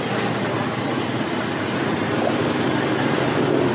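Steady street traffic noise, an even hum and hiss with no single vehicle standing out.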